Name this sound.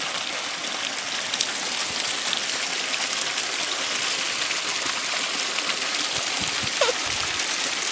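stream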